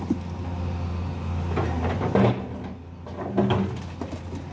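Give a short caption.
Volvo crawler excavator's diesel engine running steadily as the machine works its bucket in rocky soil, with knocks, scraping and the clatter of stones at irregular moments.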